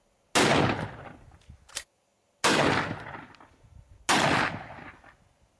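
Three shotgun shots, about two seconds apart, each report trailing off over about a second. The shells are handloaded with 5/16-inch steel ball bearings as buckshot.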